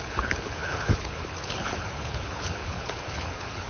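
Soft footsteps of rubber rain boots on a wet, leaf-littered dirt trail, a few faint thuds over a steady background hiss.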